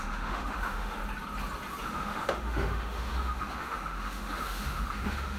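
Steady rush of running water from a tap, with a couple of light knocks about two and a half seconds in as the hanging fern's pot is lifted and handled.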